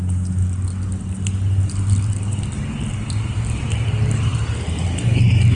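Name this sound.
engine hum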